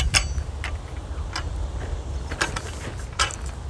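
A double-edged steel stirrup-hoe hand weeder scraping through dry, cloddy soil in short push-pull strokes, cutting weeds off at the roots. The strokes come as a run of irregular scrapes and clicks, a few with a brief metallic clink.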